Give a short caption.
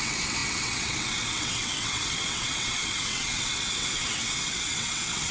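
Pressure washer spraying chemical treatment through an X-Jet applicator: a steady, loud, high hiss of the spray jet. The pressure is set too high for the treatment.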